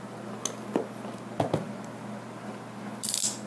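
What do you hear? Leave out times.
Snap-off utility knife blade cutting through the paper seal sticker on a cardboard phone box: scattered small clicks and scratches.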